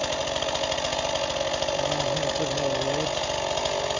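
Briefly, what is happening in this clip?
Chainsaw running steadily while cutting into a leaning downed tree trunk, with faint voices underneath.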